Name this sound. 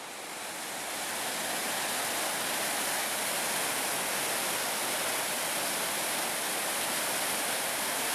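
creek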